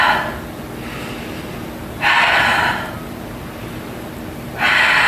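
A woman's forceful breaths out through the mouth, three of them about two and a half seconds apart, each one pushed out as she curls up in an abdominal chest curl.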